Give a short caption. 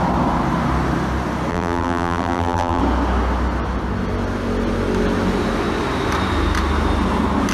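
A steady background rumble and hiss runs throughout.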